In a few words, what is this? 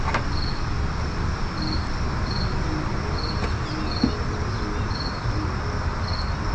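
cricket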